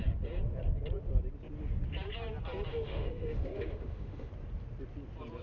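Men talking in the background, with gusty wind rumbling on the microphone.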